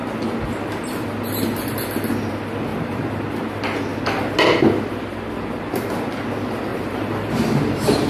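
Steady low hum with a few short knocks and clicks, the loudest about four and a half seconds in and several more near the end, from hands handling wires, small switches and tools on a wooden workbench.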